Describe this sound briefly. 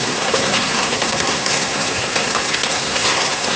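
Heavy hail falling hard, a dense hiss of hailstones striking the ground and roofs, with many sharp ticks of single stones.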